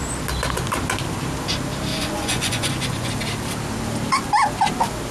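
Bedlington whippet puppy whimpering, a few short high whines close together near the end. A quick run of sharp taps comes about half a second in.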